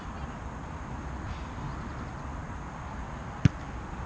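Outdoor ambience at a football pitch: a low steady rumble, with one sharp knock about three and a half seconds in.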